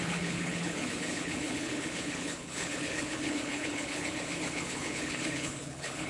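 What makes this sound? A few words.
machinery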